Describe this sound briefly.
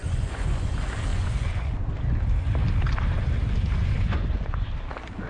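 Wind buffeting the camera microphone while riding a Ragley Mmmbop hardtail mountain bike down a trail, with rapid knocks and rattles from the bike over rough ground.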